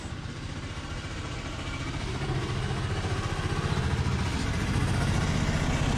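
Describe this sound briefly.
Motor vehicle passing on the road.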